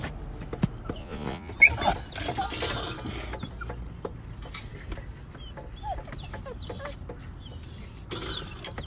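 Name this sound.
dog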